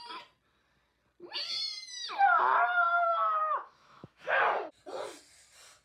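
A boy's strained, high-pitched vocal cry: a rising whine, then a loud wail held for about a second and a half, followed by two short breathy grunts. It is the sound of straining to force out words that won't come.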